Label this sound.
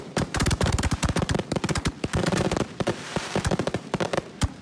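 fireworks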